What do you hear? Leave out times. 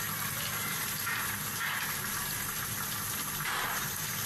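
Chopped tomatoes simmering in their own released juice in a saucepan, bubbling with a few soft pops over a steady low background hum.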